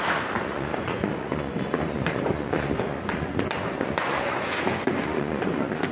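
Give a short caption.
Dense, continuous crackling and popping of many fireworks and firecrackers going off across a city, with sharper bangs scattered throughout.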